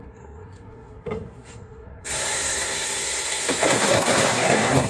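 Saker mini cordless electric chainsaw starting suddenly with a steady whine about two seconds in. It then gets louder and rougher as the chain cuts through a piece of wood about an inch thick, going through it near the end.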